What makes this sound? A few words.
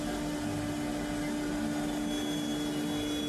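CNC router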